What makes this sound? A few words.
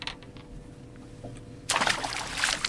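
fish splash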